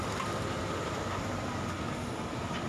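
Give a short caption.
Heavy diesel truck engines running close by as the trucks crawl past, the engine note rising and falling, with a faint steady whine above it.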